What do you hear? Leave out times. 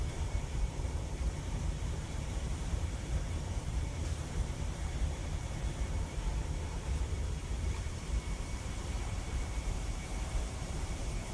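Steady low rumble and hum of a ship's engine-room machinery, with the slow-speed main diesel running at about 96 rpm at sea, heard inside the engine control room. A faint steady whine sits over the rumble.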